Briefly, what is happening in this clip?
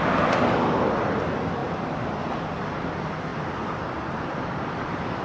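Freeway traffic noise: a steady roadside rumble of passing vehicles.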